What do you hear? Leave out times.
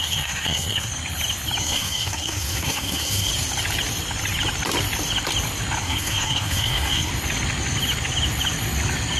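Night insects chirping in steady, even pulses over a low rumble of the net and boat being handled.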